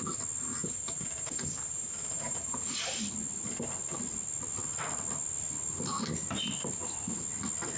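Light clicks, taps and rustles of fingers handling string and small wooden tuning pegs on a homemade carnaúba-stalk toy guitar, busiest about six to six and a half seconds in, over a steady high-pitched whine.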